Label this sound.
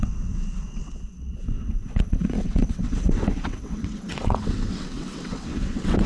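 cow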